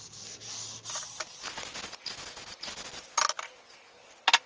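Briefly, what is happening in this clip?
Paper towel rubbing and scraping over hard plastic egg-mold parts as they are wiped with oil, with small clicks and knocks as the plastic pieces are handled.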